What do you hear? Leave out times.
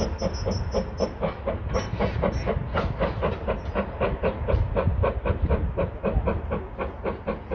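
Baldwin S160 two-cylinder 2-8-0 steam locomotive working hard up a gradient.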